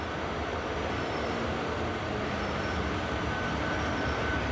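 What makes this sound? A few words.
train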